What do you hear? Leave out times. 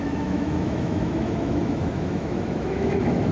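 C151 MRT train running with its motor whine rising steadily in pitch as it gathers speed over a continuous rail rumble.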